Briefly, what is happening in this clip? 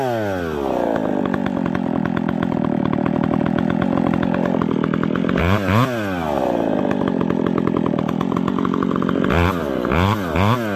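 Chainsaw with a square-file hand-sharpened chain, the saw's bar working back and forth in a tree's face cut to shave the notch clean.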